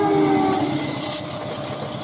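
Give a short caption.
A diesel locomotive passes at close range with its engine running loud.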